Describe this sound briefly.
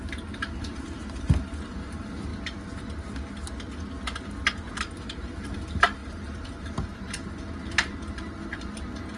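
Soft squishing of fabric being twisted into a spiral with a metal hemostat, with scattered small clicks and taps as the forceps meet the glass tabletop. A steady low hum runs underneath.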